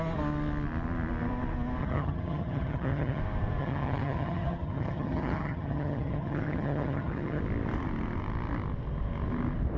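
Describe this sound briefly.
Yamaha YZ125 two-stroke motocross engine under the rider, revving up and falling back in repeated rising sweeps as the throttle is worked.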